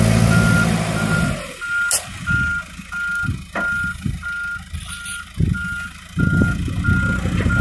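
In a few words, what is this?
backhoe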